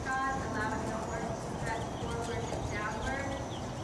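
Hoofbeats of a chestnut horse trotting on the dirt footing of an arena, with a voice talking in the background now and then.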